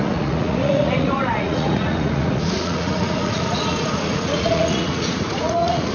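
Busy market street: many voices chattering over steady motorbike and scooter traffic noise.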